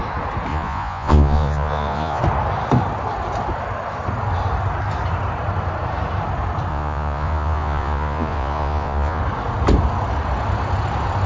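Doors of a 2023 Ford Maverick pickup being shut: a solid thump about a second in and another near the end, with a lighter knock shortly after the first, over a steady low outdoor rumble.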